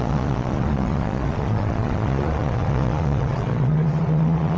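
A motor vehicle's engine running, its low hum rising slowly in pitch over a steady background of outdoor noise.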